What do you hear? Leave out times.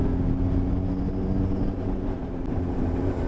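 Kawasaki Ninja 1000SX's inline-four engine running under way.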